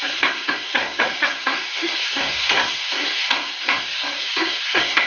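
A spatula stirs chopped tomatoes and green chilli frying in oil in a small black frying pan on a gas stove, cooking the tomatoes soft for a rasam base. Irregular scrapes and taps against the pan come about two a second over a steady sizzle.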